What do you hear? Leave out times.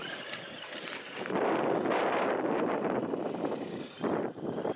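Electric RC Humvee running on a three-cell LiPo, driven over gravel: a loud, noisy rush of tyres on gravel and wind on the microphone that swells and drops as the truck speeds up and slows, with brief whines from the motor.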